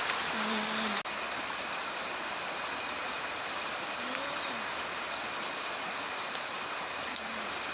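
Outdoor night ambience: an even hiss under a high, steady, pulsing insect trill, with a few short low calls. A brief dropout comes about a second in.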